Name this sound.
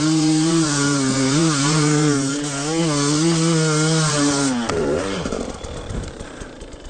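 motorcycle engine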